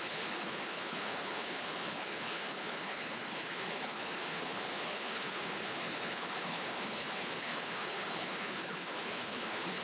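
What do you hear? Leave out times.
Steady rushing noise of an idling aircraft turbine, with a thin, unchanging high whine.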